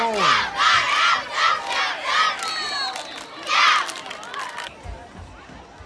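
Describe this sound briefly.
Spectators at a youth football game cheering and yelling, with many high-pitched shouting voices.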